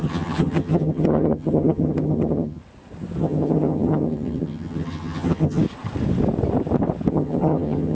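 Wind buffeting the microphone: an irregular, gusting rumble with a short lull about three seconds in.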